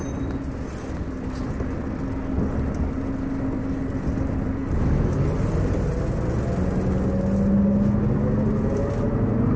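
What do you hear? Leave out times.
MCW Metrobus double-decker's Cummins diesel engine pulling the bus away and gaining speed, heard from the upper deck.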